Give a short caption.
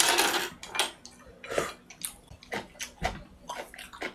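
A person eating pork noodle soup close to the microphone: wet mouth sounds and clicks of chopsticks and a wooden spoon against a plastic tray and bowl.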